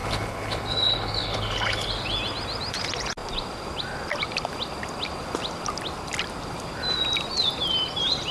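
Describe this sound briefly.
Shallow stream water splashing and trickling as hands work in it, in a few short bursts, with brief bird chirps in between.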